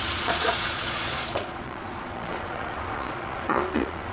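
Kitchen faucet running water onto celery stalks in a stainless steel colander, stopping abruptly about one and a half seconds in. Near the end, two sharp knocks of a chef's knife chopping celery on a wooden cutting board.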